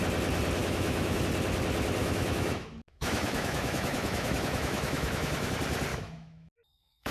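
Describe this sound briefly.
Full-auto fire from AK-pattern rifles, some fed from drum magazines: six long sustained bursts.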